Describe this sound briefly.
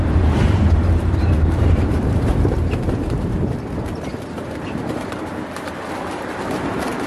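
Wind buffeting the microphone and road noise while riding in the open cargo bed of a moving pickup truck.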